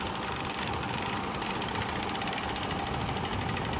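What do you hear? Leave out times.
Portable sawmill's engine running steadily with a dense mechanical rattle while the log is turned and clamped on the bed.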